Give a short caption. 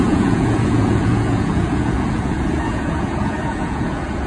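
Northern Class 150 diesel multiple unit pulling away from a platform, its diesel engine and wheels rumbling and fading steadily as it moves off.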